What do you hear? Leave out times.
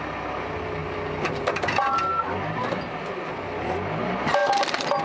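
Case 580 backhoe loader's diesel engine running and revving as it works dirt.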